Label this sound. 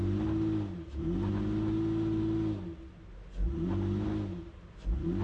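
truck engine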